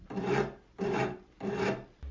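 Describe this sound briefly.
Sandpaper being rubbed by hand over a steel axe head to smooth out blow marks.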